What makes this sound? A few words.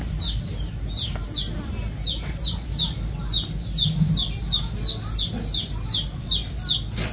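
animal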